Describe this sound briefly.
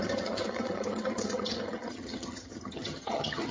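Engine coolant pouring and splashing out of the open block drain-plug hole of a Ford 8N tractor.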